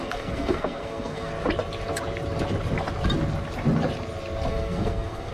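Water sloshing and trickling around a small fishing boat, over a faint steady hum and a few light clicks.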